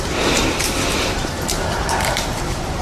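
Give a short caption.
Garlic cloves being broken apart and peeled by hand: dry papery skins crackling, with a few sharp clicks spread through.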